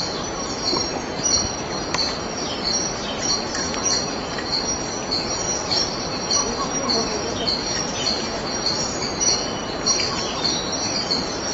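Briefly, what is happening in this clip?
Rainforest ambience: a steady, high-pitched chorus of rapid, evenly repeated chirps that never lets up, with faint scattered calls lower down.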